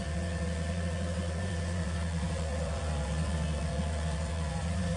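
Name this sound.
fire truck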